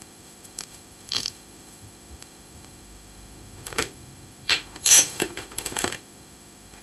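Lipstick tubes being handled: a couple of faint taps about a second in, then a quick run of sharper clicks and taps past the middle.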